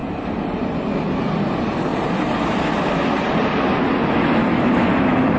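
Jet engines of a five-ship aerobatic display formation flying past, a loud, steady rushing noise that grows louder and peaks about four and a half seconds in.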